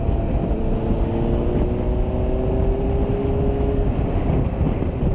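Honda CBR600RR's inline-four engine running at a steady cruise under heavy wind noise; its pitch climbs slowly for a few seconds as the bike gently accelerates, then holds.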